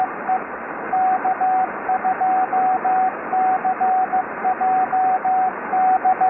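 Radio static hiss with a Morse code tone keyed over it in dots and dashes. The pattern spells out the amateur radio call sign K2CJB.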